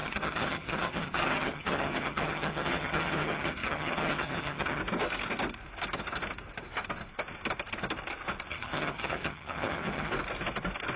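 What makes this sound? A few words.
hail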